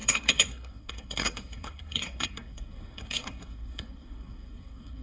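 Steel fourth-gear dog slider of a Samsonas sequential gearbox clinking against the splined mainshaft and gear as it is lifted off, turned over and slid back on. It comes as several short bursts of metallic clicks with a light ring over the first three and a half seconds.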